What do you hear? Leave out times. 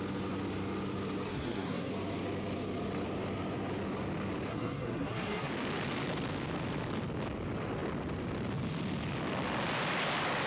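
Propeller jump plane's engine running steadily inside the cabin, a low hum of a few even tones.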